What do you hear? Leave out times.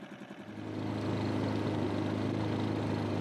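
Small outboard motor on an inflatable dinghy running steadily while under way.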